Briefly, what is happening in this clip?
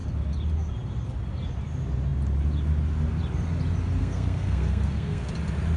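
A motor vehicle's engine running nearby.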